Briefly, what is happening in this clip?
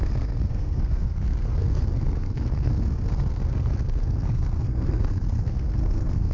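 Onboard sound of a 1968 MG Midget race car at speed. Its BMC A-series four-cylinder engine runs under load, largely buried under steady wind buffeting on the open cockpit's camera microphone.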